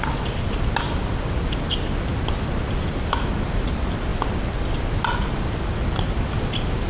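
Pickleball rally: sharp pops of paddles hitting the plastic ball, four main hits about two seconds apart, with fainter clicks in between.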